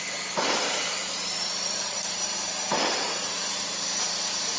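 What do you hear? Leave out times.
Steady outdoor forest hiss.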